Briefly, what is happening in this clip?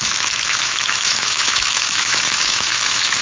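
Whole koi fish (climbing perch) sizzling steadily in hot oil in a skillet.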